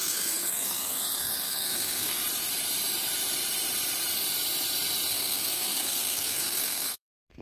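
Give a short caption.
Vacuum bleeder hissing steadily as it draws power steering fluid out of the reservoir through a hose.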